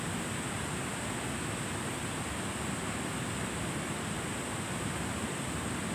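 Steady rushing of a flowing river over shallows, an even wash of water noise, with a steady high hiss above it.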